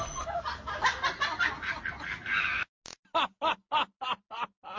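Laughter in quick repeated bursts. About three seconds in it breaks off and a run of about eight short, separate laughs follows, roughly four a second.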